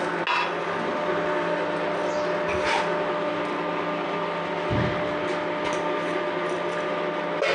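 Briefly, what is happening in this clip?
Steel kitchen vessels clinking sharply now and then as rice is washed by hand in a steel bowl of water, over a steady hum.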